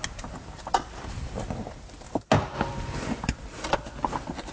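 Soft-top header latches being worked as the folded Sunrider panel is pulled forward and latched to the windshield frame: a few light clicks and one sharp latch snap about halfway through.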